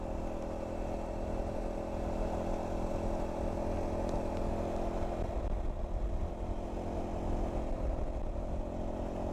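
A vehicle engine running at a steady cruising speed, its note holding level, under a loud, heavy wind rumble on the microphone.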